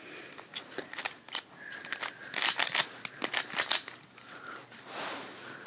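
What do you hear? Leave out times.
Plastic layers of a Dayan Guhong V2 3x3 speedcube clicking and clacking as they are turned by hand, in quick flurries of turns with short pauses between them.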